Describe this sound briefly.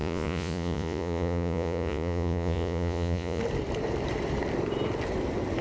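Wind rushing over a handlebar-mounted camera's microphone while riding a bicycle on asphalt.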